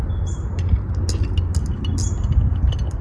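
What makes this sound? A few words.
oil can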